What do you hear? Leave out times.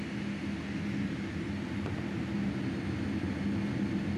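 Steady cabin noise of a Boeing 787-8 taxiing.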